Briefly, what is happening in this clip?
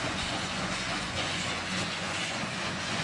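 Union Pacific Big Boy No. 4014 steam locomotive running at speed: a steady, loud rush of exhaust and steam hiss mixed with the rumble and clatter of wheels on the rails.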